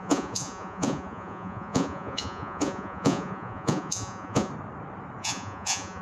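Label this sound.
improvised drums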